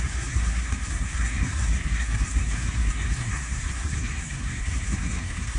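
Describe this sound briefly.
Fountain water splashing steadily into a stone basin over a low rumble.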